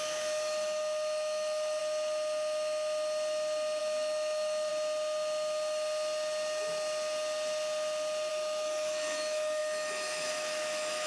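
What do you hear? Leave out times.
Canister vacuum cleaner running steadily: a high, even motor whine over the rushing hiss of suction.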